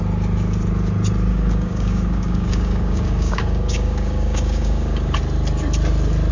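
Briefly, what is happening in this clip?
Houseboat's motor running steadily with a low drone as the boat moves slowly across the water.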